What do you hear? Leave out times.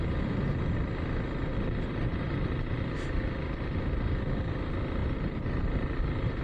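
Dual-sport motorcycle engine running under way on a dirt track.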